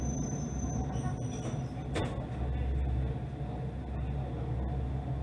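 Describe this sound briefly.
Single-car diesel railcar running, heard from inside: a steady engine drone and rail rumble.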